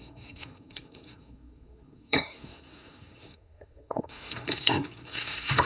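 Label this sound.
knife chopping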